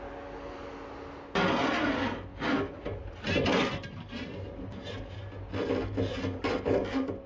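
A steady low hum, then about one and a half seconds in a sudden start of irregular scraping strokes, a few a second, like hand work rubbing at a surface.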